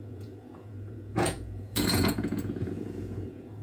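Metal fluted pastry wheel with a wooden handle set down on a marble counter: a light knock about one and a half seconds in, then a louder metallic clink that rings briefly.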